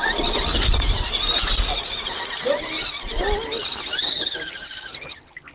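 Radio-controlled scale crawler truck's electric motor whining, its pitch wavering as the truck is driven through a shallow rocky creek. Two knocks stand out, at the start and about half a second in.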